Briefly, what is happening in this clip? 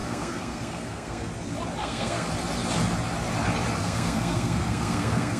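Sea surf.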